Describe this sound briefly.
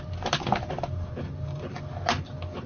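Small scissors snipping paper pages free at a book's spine: sharp clicks of the blades scattered throughout.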